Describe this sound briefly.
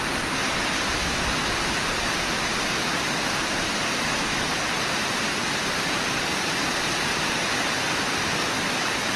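Steady, even rush of flowing river water.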